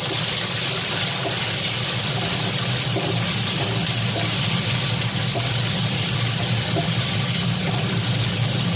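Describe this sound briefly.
Sliced onions, ginger and garlic sizzling in hot oil in a nonstick frying pan, a steady hiss, with soft scrapes and taps now and then as a wooden spatula stirs them.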